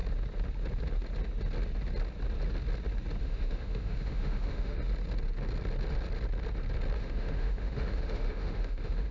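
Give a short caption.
Honda NC750S's parallel-twin engine running at road speed on a motorcycle ride, with steady wind rush on the bike-mounted microphone.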